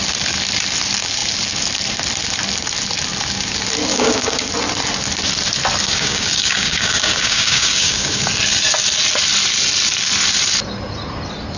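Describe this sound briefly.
Seer fish steak shallow-frying in hot oil in a pan: steady sizzling with scattered crackles and pops.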